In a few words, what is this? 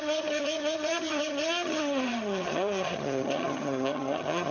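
motorcycle engine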